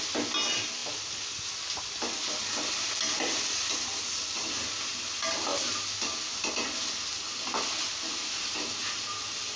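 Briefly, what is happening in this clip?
Diced potato, carrot and soya chunks sizzling in oil in a wide metal pan, with a slotted metal spatula scraping and knocking against the pan as they are stirred.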